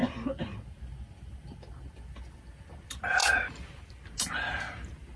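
A person coughing twice, the first cough louder, with a sharp click between them.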